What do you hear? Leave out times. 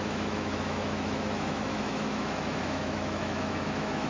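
Decanter centrifuge and its solids-discharge screw conveyor running: a loud, steady machine hum with a deep drone under a steady higher tone.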